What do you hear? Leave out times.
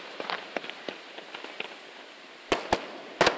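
Fireworks display.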